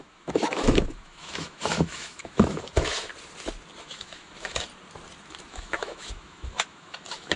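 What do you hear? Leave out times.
Irregular clicks, scrapes and knocks of small things being handled and moved about.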